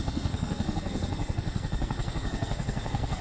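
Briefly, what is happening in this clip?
A Boeing CH-47 Chinook tandem-rotor helicopter runs loudly, its rotors beating rapidly over the engine noise.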